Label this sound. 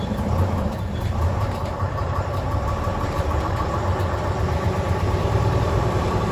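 bus engine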